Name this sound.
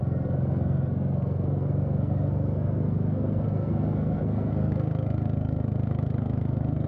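motorcycle engine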